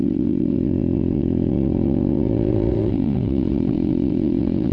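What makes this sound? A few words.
motorcycle engine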